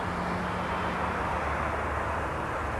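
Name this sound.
jet engine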